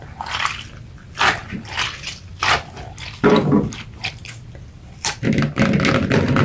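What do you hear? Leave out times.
Rubber stress ball and water beads squished and handled by hand over a steel bowl: wet squelching and crunching, first as a run of short separate squeezes.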